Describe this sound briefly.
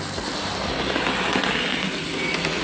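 LIMA M-636 HO-scale model locomotive with a Ringfield motor running around a layout.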